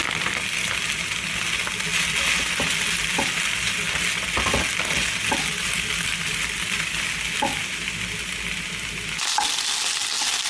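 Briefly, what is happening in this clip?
Kimchi fried rice sizzling in hot oil in a frying pan, stirred with a wooden spatula, with scrapes and taps of the spatula throughout. A few sharp clicks come first.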